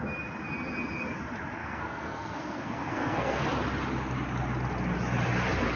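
Road traffic noise, with a motor vehicle's engine growing louder as it comes close from about halfway.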